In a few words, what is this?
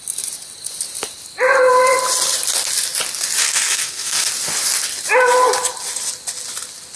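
dog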